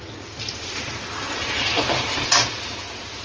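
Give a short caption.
Slotted metal spoon stirring and scraping vermicelli and vegetables in a hot aluminium kadhai.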